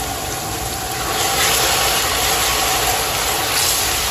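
Blended garlic, onion and pepper seasoning paste sizzling in hot oil with frying onions, being stirred in a large aluminium pot. The sizzle grows louder about one and a half seconds in.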